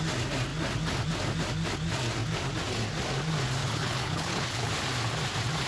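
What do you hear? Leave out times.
Makita 18V×2 brushless battery powerhead with a straight-shaft line trimmer attachment running at speed, its spinning line whipping through tall, dense grass.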